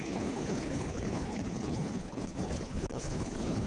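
Aerial firework shells bursting many at a time in a loud, continuous barrage, the bangs running together into one rolling rumble.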